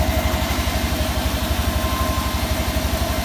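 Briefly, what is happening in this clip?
Sawmill band saw running steadily while mahogany planks are fed through the blade, a constant machine drone with a steady whine.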